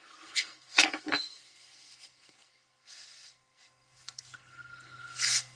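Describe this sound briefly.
Steel gears and shafts of a Boxford lathe's lead screw gearbox clinking and knocking against each other and the casing as they are fitted by hand. A few light clicks come first.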